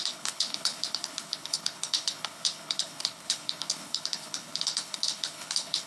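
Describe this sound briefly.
A plastic paddle hairbrush with pink bristles handled right at the microphone, making runs of quick, light plastic clicks and ticks.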